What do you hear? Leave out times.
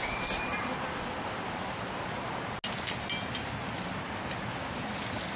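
Outdoor ambience.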